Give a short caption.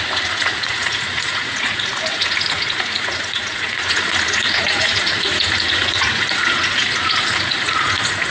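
Chopped onions frying in hot oil in a kadai: a steady sizzle scattered with small crackles and pops.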